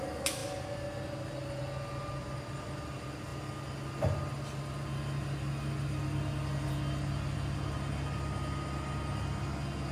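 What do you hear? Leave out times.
Polar 155 ED guillotine paper cutter running: a steady machine hum, with a few single sharp clicks.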